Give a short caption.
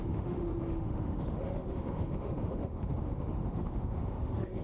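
Lamborghini engine heard from inside the cabin, running hard on track, its pitch climbing in two bursts of acceleration, with a short dip in loudness where it eases off between them.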